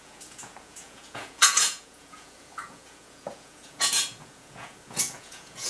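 A ladle and glass canning jars clinking and scraping against a stockpot as cooked beans are ladled into pint jars. There are several short, sharp clinks, and the loudest comes nearly one and a half seconds in.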